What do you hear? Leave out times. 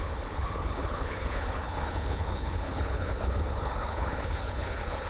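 Rolls-Royce Trent 700 turbofans of an Airbus A330-200 at takeoff thrust during the takeoff roll.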